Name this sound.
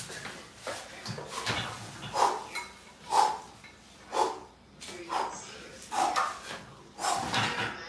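exertion breathing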